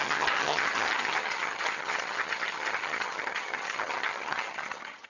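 Audience applauding: many hands clapping in a dense patter that fades quickly to silence near the end.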